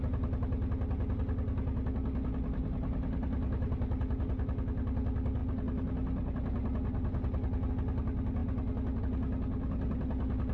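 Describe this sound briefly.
A small wooden fishing boat's engine running steadily, an even low hum that does not change.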